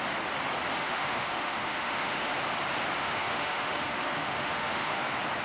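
Fast-flowing river water rushing and churning white around wooden pilings: a steady, even rush with no breaks.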